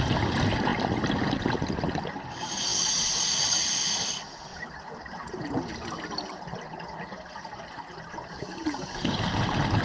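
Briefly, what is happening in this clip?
Scuba diver breathing through an open-circuit regulator underwater.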